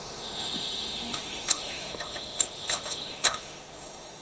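A few light clicks and knocks of a tin can being handled and set down on a small folding metal stove burning dry-fuel tablets. The loudest knock comes about three and a half seconds in. Under them is a faint steady high buzz.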